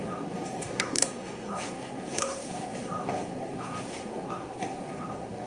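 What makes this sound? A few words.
patient monitor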